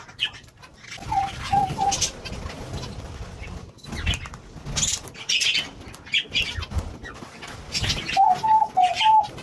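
Dove cooing: three short coos about a second in, then a longer run of coos near the end. Sharp high chirps and brief wing flutters are scattered among them.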